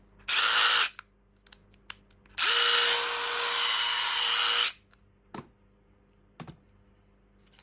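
DeWalt DCF887 brushless impact driver run unloaded in the air, spinning freely without hammering. There is a short burst about half a second in, then a steady run of about two seconds from two and a half seconds in, its whine rising as the motor spins up. Two clicks follow, and a plastic bag crinkles near the end.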